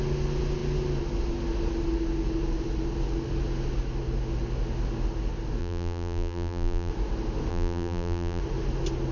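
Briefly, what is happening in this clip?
1969 Dodge Coronet Super Bee's V8 running as the car cruises, a steady low exhaust note over wind and road noise.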